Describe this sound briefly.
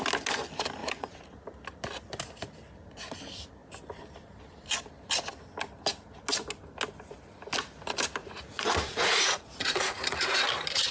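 A toy's clear plastic blister pack and cardboard backing card being handled and opened by hand. It comes in spells of irregular crinkling, crackling and sharp clicks, with quieter pauses between them.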